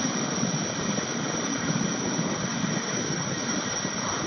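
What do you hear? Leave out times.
Sikorsky S-64 Air-Crane firefighting helicopter hovering low over a lake while it draws water through its snorkel. The rotor and turbine engines run steadily, with a thin high turbine whine above the thick rotor noise.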